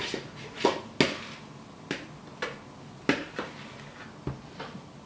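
Scattered light taps and knocks, about eight in all and irregularly spaced, from a plastic mixing bowl and a plastic bottle being handled at a table.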